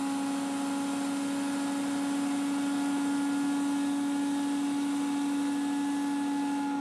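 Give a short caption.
A 3D-printed Tesla turbine with a CD-disc rotor runs on compressed air at about 100 PSI: a loud rush of air with a humming whine.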